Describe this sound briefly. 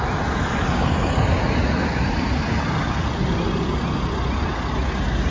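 Steady low rumble of vehicle noise.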